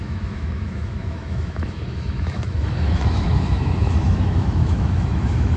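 Freight train's covered hopper cars rolling slowly past, a steady low rumble of wheels on rail, heard from inside a car. It grows somewhat louder about halfway through.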